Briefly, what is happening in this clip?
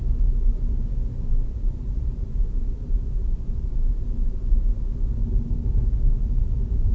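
Steady low rumble of a car's engine and tyres on the road, heard from inside the cabin while driving at moderate speed.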